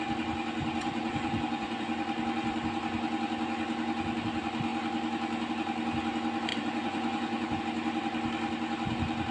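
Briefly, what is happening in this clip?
Steady drone of machinery running, unchanging throughout.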